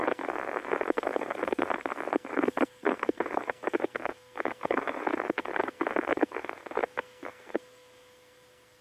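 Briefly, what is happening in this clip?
Crackling radio static on a narrow-band air-to-ground communications channel: a dense, irregular run of pops and hiss.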